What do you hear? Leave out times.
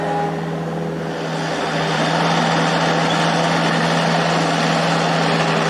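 Komatsu mini excavator's diesel engine running steadily, with the hum of its hydraulics as it digs.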